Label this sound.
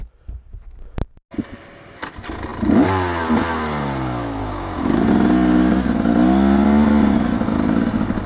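motorcycle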